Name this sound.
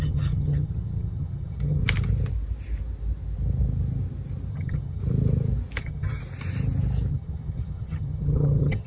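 cat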